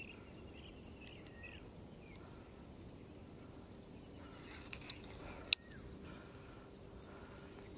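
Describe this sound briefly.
Steady high-pitched chorus of insects.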